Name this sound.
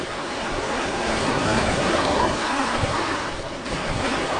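sea waves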